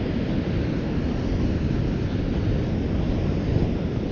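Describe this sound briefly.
Wind buffeting a body-mounted camera's microphone over the steady wash of ocean surf.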